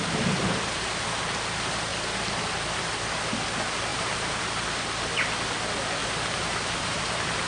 Pubu Road, Wulai Dist., New Taipei City - Sound of water and Birds
Sound of water, Birds call, Track construction
Zoom H2n MS+ XY
New Taipei City, Taiwan, 5 December